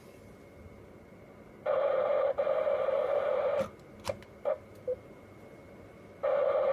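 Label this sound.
radio transceiver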